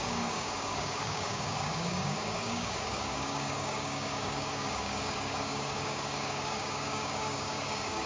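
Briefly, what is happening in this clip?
CNC router spindle running at speed while its cutter mills a shallow pocket for a veneer inlay into a hardwood tabletop.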